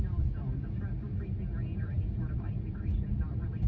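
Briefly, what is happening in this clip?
Steady low rumble of a car's engine and tyres on a wet road, heard from inside the cabin, with talk going on quietly underneath.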